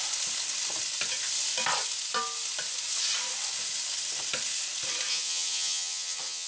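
Diced vegetables sizzling in oil in a deep non-stick pan while a spatula stirs them, scraping and knocking against the pan. A few sharper knocks stand out, one ringing a little about two seconds in.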